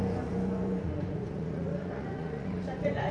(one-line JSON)
{"title": "Fourni, Griechenland - Seitengasse", "date": "2003-05-09 17:30:00", "description": "Am Abend in einer Seitengasse. Die Insel ist Autofrei.\nMai 2003", "latitude": "37.58", "longitude": "26.48", "altitude": "13", "timezone": "Europe/Athens"}